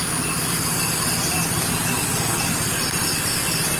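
Steady high-pitched chirring of insects such as crickets, with one sharp click about three seconds in.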